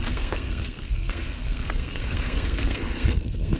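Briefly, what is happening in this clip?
Mountain bike, a Santa Cruz Nomad full-suspension bike, riding fast down dirt singletrack: tyres on dirt, the bike rattling with frequent knocks over roots and bumps, and wind buffeting the camera microphone with a heavy rumble.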